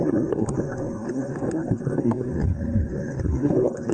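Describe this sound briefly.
Continuous muffled, rumbling water noise picked up by a camera under the sea while snorkeling, churned by swell, with no distinct events.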